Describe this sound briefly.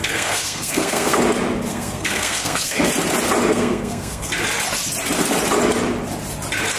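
Tin box stamping line running.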